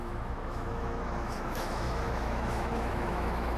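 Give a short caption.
Street traffic.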